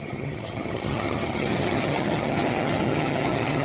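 Ocean surf: a steady wash of breaking waves that grows louder over the first two or three seconds and then holds.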